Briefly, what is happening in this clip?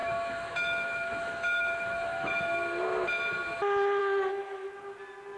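Steam locomotive whistles blowing over steam hiss.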